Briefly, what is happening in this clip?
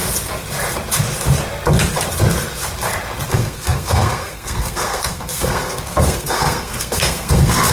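Irregular thumps and slaps of bare feet stepping and shuffling on foam training mats, mixed with hands and bodies making contact during light bare-knuckle drilling.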